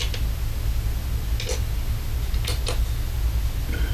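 Sharp clicks of effect-pedal switches and buttons pressed by hand on a pedalboard: a quick pair, a single click, then another quick pair, over a steady low electrical hum.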